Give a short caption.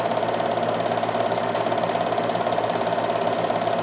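Film projector running steadily: a continuous mechanical whir with a low hum under it that does not change.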